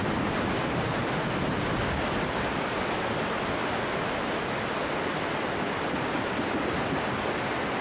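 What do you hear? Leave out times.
Flash flood front moving down a sandy dry wash, a steady rushing of water and floating woody debris, with gusts of wind buffeting the microphone.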